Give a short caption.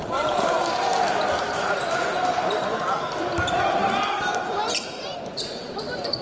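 Live game sound in a gymnasium: a crowd's voices and shouts fill the hall while a basketball is dribbled on the hardwood floor, with frequent short bounces.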